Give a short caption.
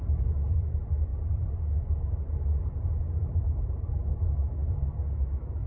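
Steady low rumble of a car driving along a road, heard from inside the cabin.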